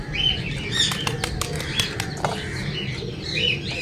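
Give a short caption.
Small birds chirping and twittering continuously, many short high calls overlapping, over a low steady hum.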